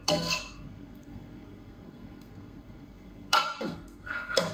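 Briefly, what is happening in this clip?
Metal ladle clinking and scraping against a stainless steel pot of stew, in short bunches.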